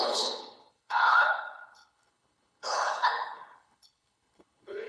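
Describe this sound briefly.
A person's voice.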